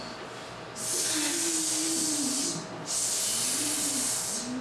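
Two long, loud hissing rushes of breath from performers' voices, starting about a second in and again near the middle, each about a second and a half long. Under them a low voice moans with a wavering pitch.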